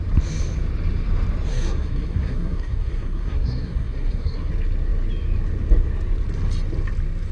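Small fishing boat's motor running with a steady low rumble, a few faint short high chirps above it.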